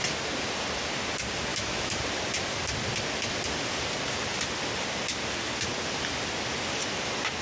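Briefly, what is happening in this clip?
Steady rush of a river, with scattered knocks and clicks of cut bamboo being handled.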